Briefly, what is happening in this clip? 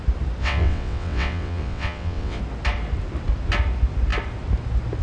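Wood crackling and popping in a wood-burning stove.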